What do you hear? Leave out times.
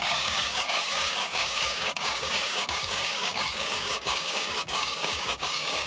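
Hand-cranked ice auger drilling a hole through lake ice: a steady grinding scrape of the blades cutting ice.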